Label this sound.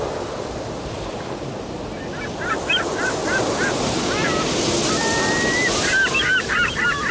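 ocean waves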